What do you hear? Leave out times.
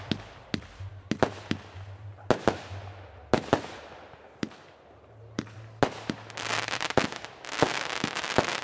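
A 192-shot Klasek firework compound cake firing.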